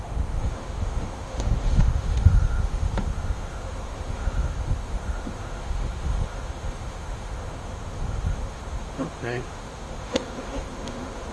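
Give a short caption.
Saskatraz honey bees buzzing steadily around an open hive.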